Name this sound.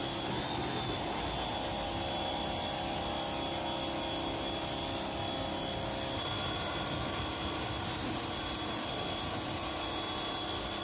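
machine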